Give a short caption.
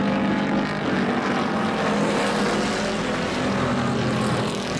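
A pack of hobby-class race pickup trucks lapping the oval at racing speed, several engines running together.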